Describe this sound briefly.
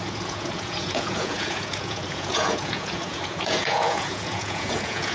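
A spatula stirring manchurian balls in thick gravy in a non-stick pan over a steady low sizzle.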